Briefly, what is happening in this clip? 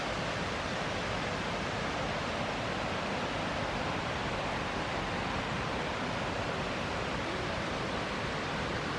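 Steady rushing of the Dim River's flowing water, an even unbroken noise.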